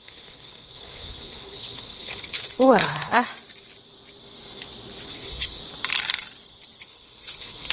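A flat metal utensil scraping and grinding in gritty gravel potting mix inside a small ceramic pot, prying at a root-bound succulent to loosen it. It makes scratchy rattling scrapes with small clicks, busiest near the end.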